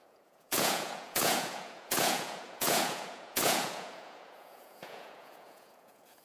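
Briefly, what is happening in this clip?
AR-style rifle firing at steady pace.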